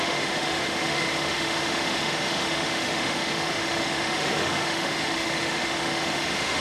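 Toyota Corolla 1.8's engine idling with the air conditioning running on maximum: a steady hum with a thin, steady whine over it, while the A/C system takes in R-134a refrigerant through the low-side port.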